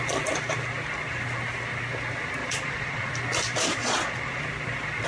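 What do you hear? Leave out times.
Cardboard packaging being cut and handled.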